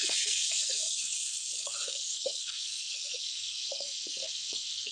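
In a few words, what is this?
frying meat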